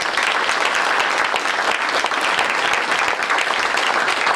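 Audience applauding, many hands clapping at once; it starts suddenly and holds steady.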